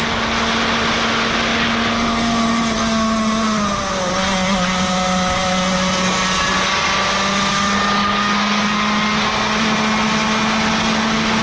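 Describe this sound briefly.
Yamaha KT100 two-stroke kart engine running at high revs.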